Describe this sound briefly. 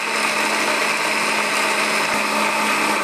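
Electric blender grinding shallots, garlic and red chilies with a little water into a spice paste.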